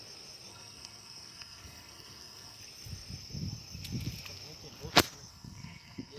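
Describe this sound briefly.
Outdoor insect chorus: a steady, high-pitched pulsing trill from insects.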